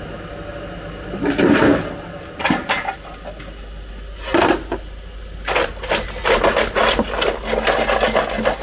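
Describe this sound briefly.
Coal being shovelled out of a bunker into plastic buckets: the shovel scrapes and lumps of coal clatter in irregular bursts, with single knocks between them and two longer runs of rattling.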